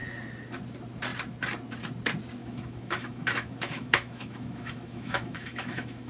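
Deck of tarot cards being shuffled by hand: a faint run of short, irregular card clicks and flicks.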